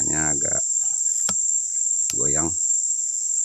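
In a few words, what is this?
insects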